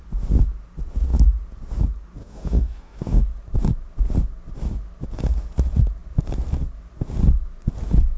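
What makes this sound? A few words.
microphone windscreen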